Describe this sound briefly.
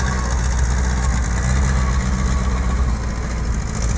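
Mitsubishi Canter dump truck's diesel engine running.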